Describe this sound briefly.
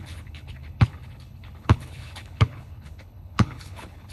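Basketball being dribbled on an outdoor hard court.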